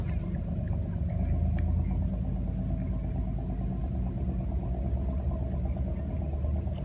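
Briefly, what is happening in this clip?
An engine idling steadily, a low even hum, with a few faint ticks over it.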